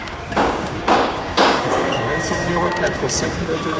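A BMX starting gate dropping for a race start: a few sharp bangs in quick succession about a second in as the gate falls and the riders launch, over the voices of people around the track.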